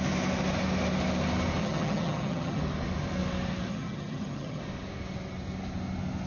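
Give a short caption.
The diesel engines of a John Deere 8300 self-propelled forage harvester chopping maize and of the tractor running alongside it with the trailer, a steady heavy drone with a strong low hum.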